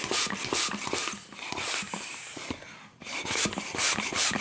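Hand pump inflating a 260Q modelling balloon: quick strokes of rushing air, about four a second, pausing for under two seconds in the middle before the pumping resumes.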